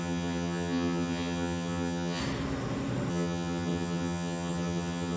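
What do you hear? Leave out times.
TIG welding on a stainless steel schedule 10 pipe: a steady low hum with the hiss of the arc.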